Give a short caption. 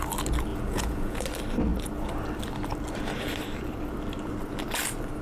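Close-miked eating of spicy braised chicken feet: biting and chewing the skin and cartilage off the bones, with scattered sharp crunches and clicks. A steady low hum runs underneath.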